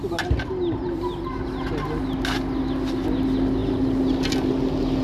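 Chickens clucking, with a few sharp knocks, and a steady low hum that sets in about two seconds in.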